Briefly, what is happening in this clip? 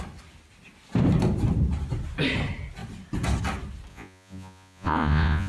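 Thumps and knocks of hands and feet against wooden wall panels and battens as someone climbs, with scuffing between them.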